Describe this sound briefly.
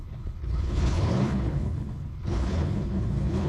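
Turbocharged BMW M50 straight-six in an E46 Compact, heard from the cabin.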